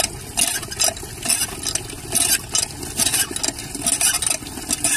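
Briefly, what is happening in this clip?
Hand-operated water pump being worked, water gushing from the spout into a bucket in rhythmic spurts with each stroke of the handle.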